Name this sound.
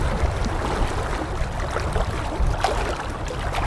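water splashing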